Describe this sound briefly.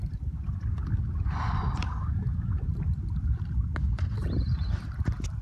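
Steady low rumble of wind and water noise aboard a small boat at sea.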